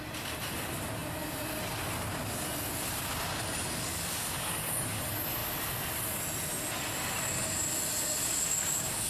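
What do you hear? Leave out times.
Intermodal freight cars (trailers on flatcars and double-stack container well cars) rolling past close by: a steady rumble of steel wheels on rail with repeated clicks over rail joints and a high-pitched wheel squeal.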